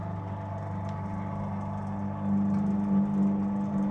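Penny-operated automaton scene running, its mechanism giving a steady hum that grows louder about two and a half seconds in.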